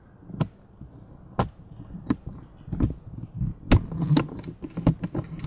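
A series of sharp, irregularly spaced clicks and knocks, about a dozen, coming closer together in the second half, with the loudest about three and a half seconds in, over a faint steady hum.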